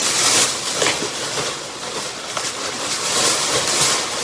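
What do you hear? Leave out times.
Rustling and crinkling of a shopping bag and packaging as items are dug out of it, in irregular bursts.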